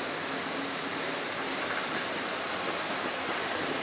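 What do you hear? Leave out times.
OO gauge model trains running on the layout: a steady rushing of metal wheels on the track and the whirr of the locomotives' electric motors.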